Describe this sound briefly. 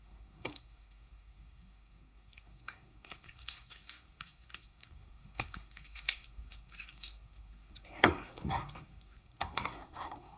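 Soy-marinated raw crab pulled apart and squeezed by hand, close up: the shell and legs crack and the soft meat squelches out, with chewing in between.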